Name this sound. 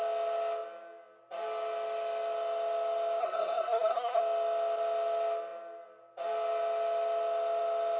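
goal horn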